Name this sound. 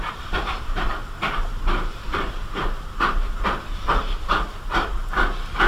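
steam locomotive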